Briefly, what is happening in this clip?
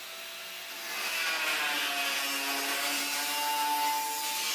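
Power tool grinding stainless steel, its pitch wavering as it is pressed against the metal.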